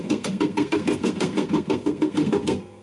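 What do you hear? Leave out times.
Film bleach poured from a bottle into an open plastic developing tank, trickling and splashing in fits and starts.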